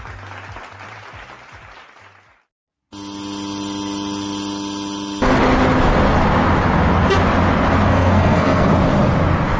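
A car horn sounds one steady held note for about two seconds, followed by the steady noise of street traffic, louder than the horn, with a single brief click in it, fading away near the end.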